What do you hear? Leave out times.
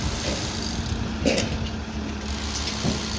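Diesel engines of a Caterpillar tracked excavator and a small crawler bulldozer running steadily under load while moving soil, with a low hum and a held tone. A few sharp knocks come through.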